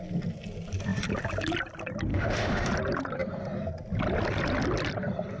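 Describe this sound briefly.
Scuba diver breathing through a regulator underwater.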